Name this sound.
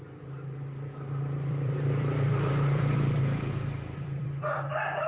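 rooster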